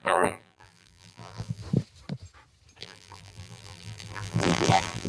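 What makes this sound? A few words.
dog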